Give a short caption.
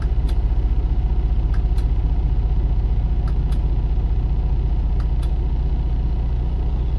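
Freightliner Cascadia semi-truck's diesel engine idling steadily, heard from inside the cab as an even low rumble.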